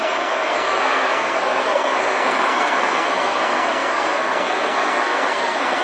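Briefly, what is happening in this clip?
A truck's cab noise on the move: steady engine and road noise with a rattling cab.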